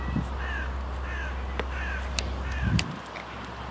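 A bird calling four times: short, falling notes repeated about two-thirds of a second apart.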